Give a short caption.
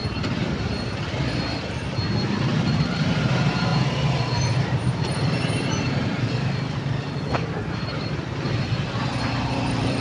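Motorcycle engines running in dense, slow-moving traffic, heard from on a motorbike: a steady low engine drone over road and traffic noise.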